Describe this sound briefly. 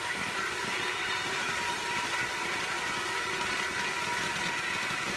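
Spark-shower fireworks of a fire festival pouring down in a continuous, steady rushing hiss, with several high whistling tones running through it.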